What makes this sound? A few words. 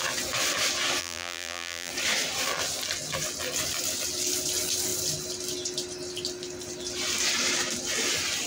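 water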